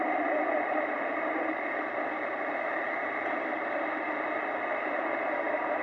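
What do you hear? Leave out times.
Static hiss from a vintage Lafayette HB-600 CB radio's receiver as the channel selector is stepped through empty channels. Only band noise comes through, with no station heard.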